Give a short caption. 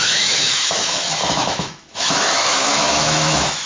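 Electric drill running in three long bursts, each one whining up to speed as it starts and winding down as it stops, while working overhead on ceiling boards. A short knock falls between the first two bursts.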